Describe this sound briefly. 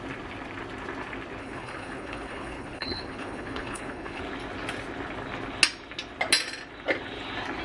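Spicy fish-cake and tofu stew simmering in a pot, bubbling steadily.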